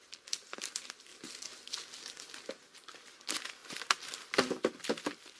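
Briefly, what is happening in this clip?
Footsteps crunching over dry pine needles and twigs.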